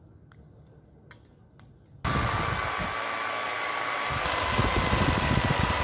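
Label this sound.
electric drill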